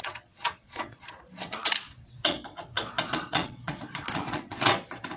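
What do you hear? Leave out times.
Screwdriver undoing screws in the sheet-metal case of a Black Spider mixing amplifier: a run of irregular metallic clicks and scrapes as the screws are turned out.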